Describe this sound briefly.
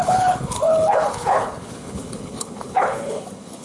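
Chickens clucking in short, repeated calls, over the scrape and stir of a wooden ladle through cooked dal in an aluminium pot.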